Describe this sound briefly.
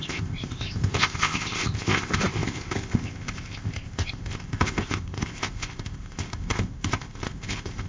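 Quail chicks pecking and scratching in coarse brooder litter: many small, quick clicks and rustles, over a low steady hum.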